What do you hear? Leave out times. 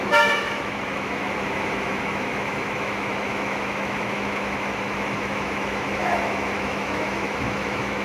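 Coach buses idling in a depot: a steady diesel engine hum with a constant hiss.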